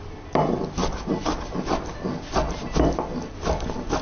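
Large kitchen knife chopping marinated artichoke hearts on a wooden butcher-block board: a run of quick knocks, about three a second, starting about half a second in.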